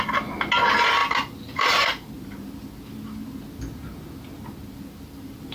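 A 2.5-inch hard drive in its adapter sled sliding into an aluminium Transcend StoreJet 25S3 enclosure shell: a click, then a second or so of metal scraping and rattling, and a short louder scrape about one and a half seconds in as it goes home. After that only a few faint ticks.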